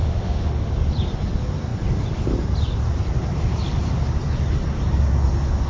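Outdoor ambience: a steady low rumble with a few faint, short, falling bird chirps scattered through it.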